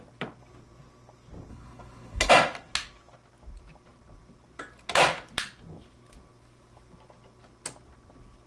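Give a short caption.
Hand staple gun fired several times, driving staples through wooden gussets into the rib pieces on the jig.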